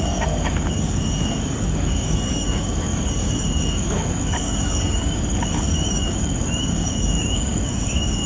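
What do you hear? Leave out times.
Outdoor wetland background.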